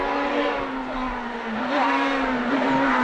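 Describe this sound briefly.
Ford Fiesta S2000 rally car's 2.0-litre naturally aspirated four-cylinder engine revving hard as the car approaches and passes. Its pitch climbs and drops again and again with gear changes and lifts, and the sound grows louder to a peak as the car goes by.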